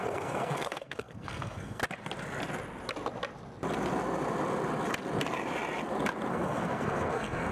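Skateboard wheels rolling on concrete, with several sharp clacks of the board striking the ground, the loudest about one and a half seconds in. The rolling sound changes abruptly about three and a half seconds in.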